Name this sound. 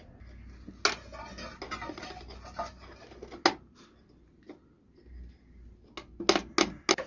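dishes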